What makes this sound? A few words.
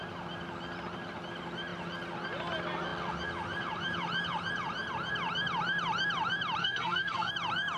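siren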